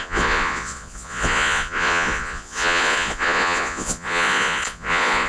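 A person breathing fast and heavily close to the microphone, one faint breath about every three-quarters of a second, with a single sharp click about four and a half seconds in.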